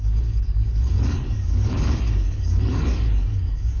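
Car engine and exhaust making a loud, deep rumble that swells a few times as it is revved, from the 1967 Ford Country Squire station wagon shown on the title card.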